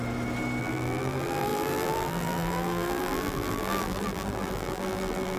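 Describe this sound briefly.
Mitsubishi Lancer Evo's turbocharged four-cylinder engine heard from inside the car on track. The revs climb repeatedly and break off at gear changes through its paddle-shift sequential gearbox, with steadier stretches between the pulls.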